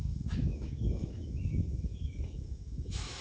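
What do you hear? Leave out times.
Aerosol can of ether starting fluid spraying into a small tubeless baler tyre.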